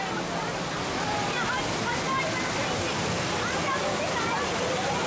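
Water rushing and churning through a river rapids ride's channel, a steady roar, with voices of people around mixed in; a voice speaks up near the end.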